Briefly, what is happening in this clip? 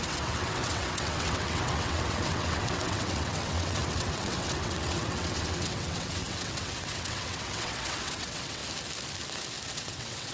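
Black Cat #20 gold wire sparkler burning, with a steady fizzing hiss and fine crackles.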